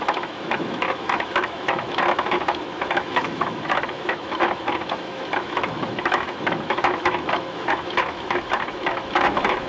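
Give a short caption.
Machinery running with a steady hum under dense, irregular rattling and clattering.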